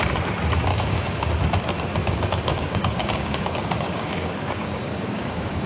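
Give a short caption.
Gauge 1 model trains running on a show layout.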